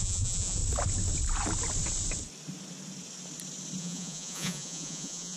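Rumbling, knocks and scrapes of a sit-on-top kayak being shifted and handled on the water, stopping abruptly about two and a half seconds in. Under it runs a steady high drone of summer insects, and a few faint clicks follow.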